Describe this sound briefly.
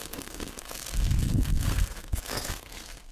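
Plastic wrapping crinkling and tearing as it is pulled off a power wheelchair headrest.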